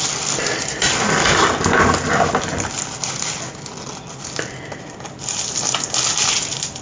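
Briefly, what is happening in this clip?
Plastic bubble wrap crinkling and crackling as a small wrapped diecast model car is handled and unwrapped by hand.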